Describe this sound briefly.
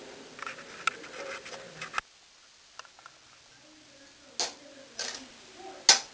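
Metal spoon and fork clinking and scraping against a ceramic plate of noodles.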